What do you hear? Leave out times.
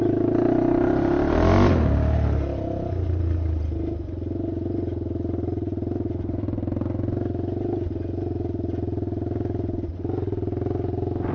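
Honda 400EX sport ATV's single-cylinder four-stroke engine running under changing throttle while riding a dirt trail, heard from the rider's helmet.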